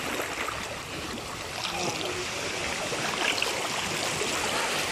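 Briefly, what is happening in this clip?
Small ocean waves washing in among rocks and over sand.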